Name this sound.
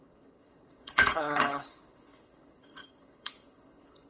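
snack bowl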